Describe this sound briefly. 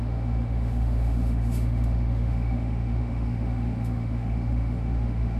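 Steady low mechanical hum.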